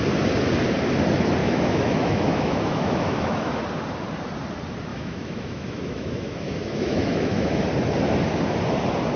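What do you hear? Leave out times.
Ocean surf: waves washing in and drawing back.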